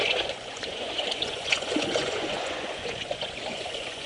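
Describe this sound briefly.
Small waves lapping against shoreline rocks.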